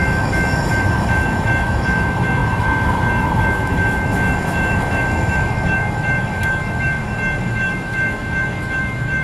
Charlotte NC - Wet Morning Light Rail Crossing, Charlotte NC
A wet morning, crossing bells and Lynx Light Rail train.